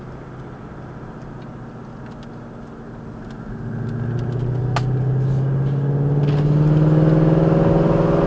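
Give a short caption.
A vehicle engine pulling up through the gears.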